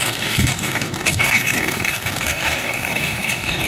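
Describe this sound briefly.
Kick scooter's small hard wheels rolling over rough, cracked asphalt: a steady rattling hiss with a few sharp clicks.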